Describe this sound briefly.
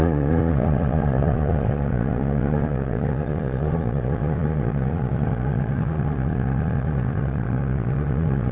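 Kawasaki Z1000's inline-four engine heard from the rider's seat while riding, holding a steady note.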